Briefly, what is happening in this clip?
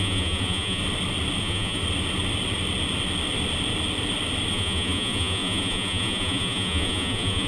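Steady rush of air inside an indoor vertical wind tunnel, the fan-driven airflow blowing hard past the microphone without let-up.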